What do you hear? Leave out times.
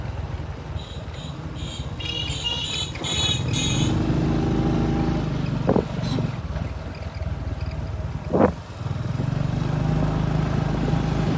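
Small motorcycle's engine running steadily while riding, with road rumble and a few short knocks.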